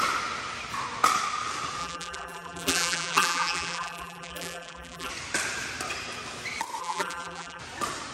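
A series of sharp knocks or strikes at irregular spacing, roughly one a second, each followed by a short fading ringing tone.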